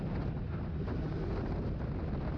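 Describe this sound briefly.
Mk4 Ford Fiesta stock car's engine running hard at racing speed, heard from inside its stripped cabin, its pitch rising and falling gently, under loud, steady road and wind noise.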